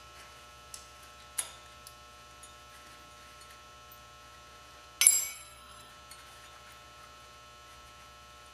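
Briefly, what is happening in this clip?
Scattered metallic clinks and taps of hand tools on the steel engine stand and its bolts.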